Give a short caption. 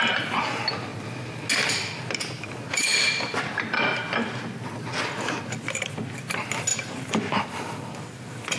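Cast iron hand wheel clinking and scraping against the steel jaws of a four-jaw lathe chuck as it is turned and pressed into place by hand. Irregular metal clinks and knocks.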